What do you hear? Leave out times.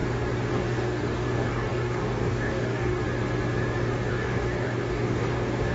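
Steady, unchanging hum of running aquarium equipment: the air pump and filters.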